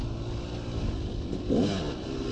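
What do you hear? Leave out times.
KTM 300 two-stroke single-cylinder dirt bike engine revving hard under the rider, its pitch rising and falling again and again as the throttle is worked.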